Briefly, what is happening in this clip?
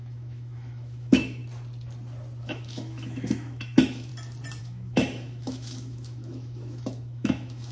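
Wooden rolling pin knocking against a silicone baking mat on the countertop while a still-cold, stiff pie crust is rolled out: about eight sharp, irregular knocks over a steady low hum.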